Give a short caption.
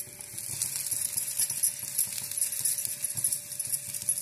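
Onion paratha frying in ghee on a hot tawa, a steady sizzle, with three sharp clicks of a steel spoon against the pan.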